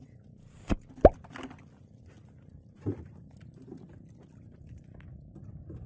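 A few short plops and sharp knocks of water and gear on a small wooden outrigger fishing boat. The loudest is a sharp hit nearly one and a half seconds in, with a smaller one about three seconds in, over a low steady sea background.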